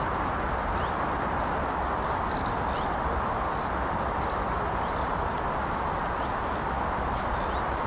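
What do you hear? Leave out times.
Steady outdoor background hiss with faint, scattered high chirps of small birds.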